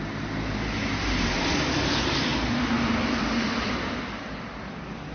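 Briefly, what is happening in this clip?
A road vehicle passing by out of sight.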